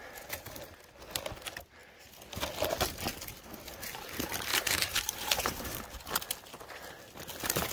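Crunching and rustling of a person moving on foot through snow and bare brush, irregular crackles throughout, loudest near the end.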